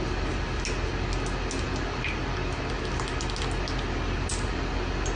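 Scattered light clicks and taps from handling small seasoning containers, a tube of garlic paste and a measuring spoon, over a faint steady hiss.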